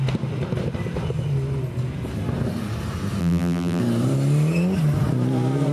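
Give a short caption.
Honda Civic rally car's engine drawing near with the revs rising.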